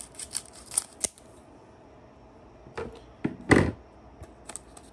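Scissors cutting across the top of a foil booster-pack wrapper: a run of crinkly snips ending in a sharp click within the first second and a half. About three seconds in comes a louder crinkle of the foil pack being handled.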